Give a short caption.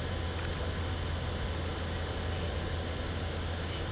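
A motor running steadily with a low hum, a faint constant whine and a rushing noise, unchanging throughout.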